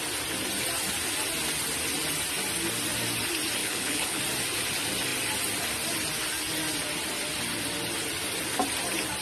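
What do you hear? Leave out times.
Chicken pieces sautéing in a pan, a steady sizzling hiss.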